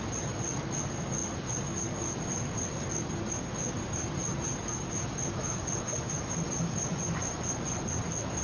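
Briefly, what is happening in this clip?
Crickets chirping in a steady, high-pitched, evenly pulsing trill that runs on without a break.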